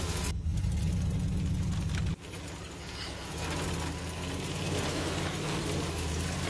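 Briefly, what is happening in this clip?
Truck engine heard from inside the cab while driving through muddy puddles, its pitch rising and falling with the throttle.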